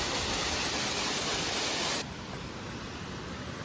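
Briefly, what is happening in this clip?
Waterfall cascading over rock ledges.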